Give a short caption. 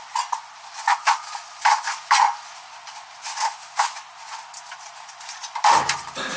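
Scattered metallic clanks, knocks and rattles of a metal cart and garage clutter being shifted by hand.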